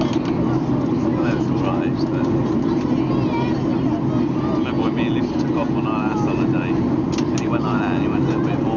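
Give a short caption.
Steady cabin drone of a jet airliner descending on approach, engine and airflow noise heard from inside the passenger cabin as an even low hum, with faint passenger voices underneath.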